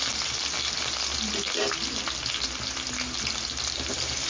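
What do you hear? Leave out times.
Chopped ginger, garlic and sliced onion sizzling in hot oil in a metal wok, with a ladle scraping and clicking against the pan as it is stirred.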